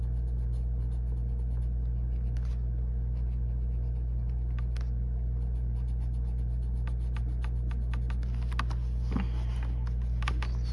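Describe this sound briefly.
Arteza coloured pencil scratching on colouring-book paper in a run of short, quick strokes.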